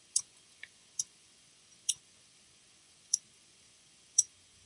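Computer mouse clicking: a handful of sharp single clicks, a few close together at first, then about one a second.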